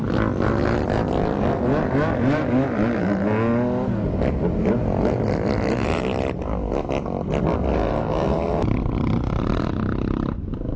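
Modified 190 cc motorcycle engines revving hard at full throttle as the bikes launch and race. The pitch climbs and drops back several times as they shift up through the gears.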